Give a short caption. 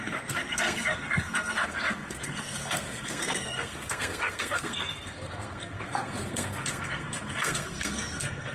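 Dogs panting, with scattered light clicks and knocks.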